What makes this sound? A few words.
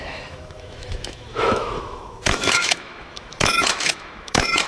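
shotgun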